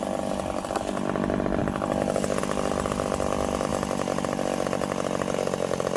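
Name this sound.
chainsaw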